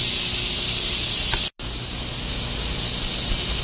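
Steady outdoor background hiss with a faint low hum beneath it, cut to silence for an instant just under two seconds in.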